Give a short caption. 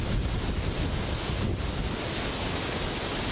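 Hurricane wind buffeting the microphone: a loud, steady rush of wind and rain with a heavy, uneven rumble underneath.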